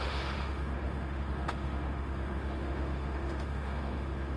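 A fishing boat's engine drones steadily, heard from inside the cabin. A short rustle comes at the start and a single sharp click a little under two seconds in.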